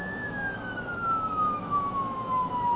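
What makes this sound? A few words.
siren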